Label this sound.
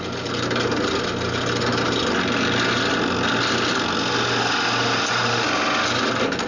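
drill press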